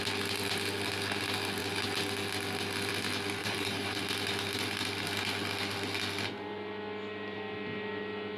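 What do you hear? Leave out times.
Homemade 9 kW AC transformer welder humming steadily.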